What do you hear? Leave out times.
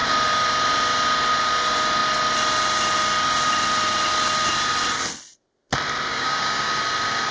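Metal lathe turning a steel bar with a carbide insert: the machine runs with a steady high whine over the hiss of the cut.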